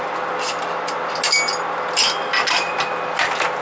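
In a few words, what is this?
CPU cooler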